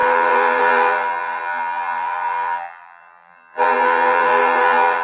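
Railroad horn sounding two long blasts of about three seconds each, a second apart, a chord of several steady tones; the second blast is still sounding at the end.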